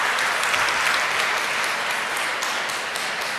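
Audience applauding, many people clapping together, slowly dying down towards the end.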